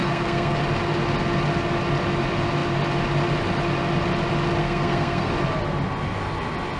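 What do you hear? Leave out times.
Ultrasonic cleaning tank running with its water-circulation pump: a steady mechanical hum carrying several held tones over rushing water.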